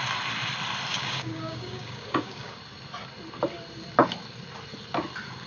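Chicken pieces sizzling in hot oil in a pan, the hiss cutting off suddenly about a second in. Then a wooden spatula stirring them, knocking against the pan about six times, the loudest a little past halfway, over a faint sizzle.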